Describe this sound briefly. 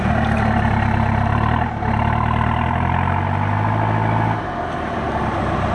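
Off-road 4x4 engine held at steady revs under load as it churns through deep mud ruts.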